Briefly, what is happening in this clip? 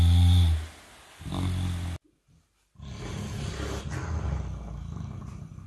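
Sleeping Great Dane–mastiff cross snoring and making dream noises.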